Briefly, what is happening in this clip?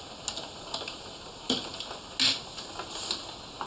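A few faint computer keyboard and mouse clicks.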